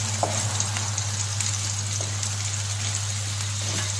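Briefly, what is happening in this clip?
Chopped onion sizzling in hot oil in a wok while it is sautéed until translucent. A wooden spatula stirs it, scraping and knocking on the pan in frequent short clicks, over a steady low hum.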